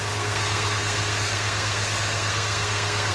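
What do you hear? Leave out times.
ДТ1 diesel-electric train standing at a stop with its diesel engine idling: a steady low, rapidly pulsing hum.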